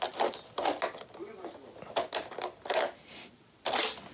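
Irregular clicks and plastic knocks of a Traxxas 1/16 scale RC truck's body shell and body clips being handled and pulled off the chassis by hand, with faint voices in the background.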